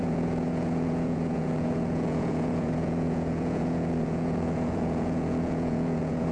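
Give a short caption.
Cessna 172 piston engine and propeller droning steadily in cruise, heard from inside the cabin.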